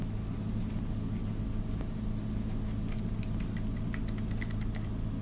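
Writing by hand on lined spiral-notebook paper: a run of short, scratchy strokes as numbers are written out, over a steady low hum.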